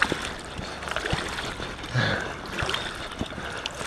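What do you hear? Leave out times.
Water sloshing and splashing around a large carp held in shallow water as it is released.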